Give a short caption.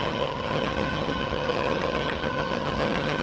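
Freight cars of a passing CSX train rolling by close at speed: a steady rumble of steel wheels on rail with clicking over the rail joints and a faint steady ringing tone.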